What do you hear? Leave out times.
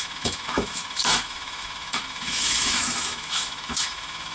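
Rotary cutter slicing through fabric along an acrylic ruler on a cutting mat: soft swishing cuts, with a series of light clicks and knocks as the ruler and fabric are moved on the mat.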